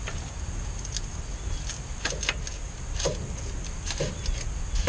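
Scattered light clicks and taps, about one a second, as an oil filter wrench is fitted around a newly installed oil filter and worked to snug it.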